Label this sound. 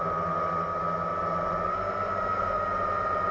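quadcopter drone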